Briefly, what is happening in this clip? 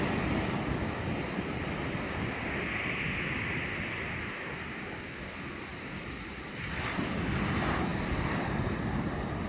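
Sea surf breaking and washing up a sandy beach, with wind buffeting the microphone.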